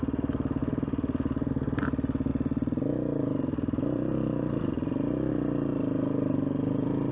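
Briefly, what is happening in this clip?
SWM RS500R enduro motorcycle's single-cylinder four-stroke engine running under way, its pitch rising and falling again and again as the throttle is opened and eased off.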